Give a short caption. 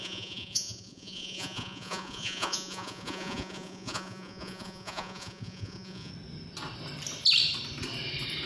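Blue masked lovebird chirping in short repeated notes, with scattered clicks and rattles of the wire cage as it flutters and climbs the bars.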